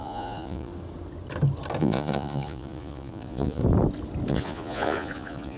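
Hooked marble goby thrashing at the water surface beside the boat, throwing up a run of sharp splashes that start about a second in and are loudest near the middle.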